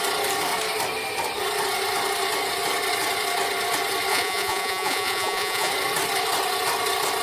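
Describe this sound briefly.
Electric drum sewer snake running steadily, its motor spinning the steel cable down a sewer line as it chews through a blockage that the operator takes for tree roots. The hum and rattle hold steady.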